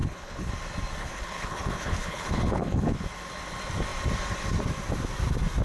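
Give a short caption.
Wind rumbling over a phone microphone on a moving motorcycle, with the bike's engine running underneath.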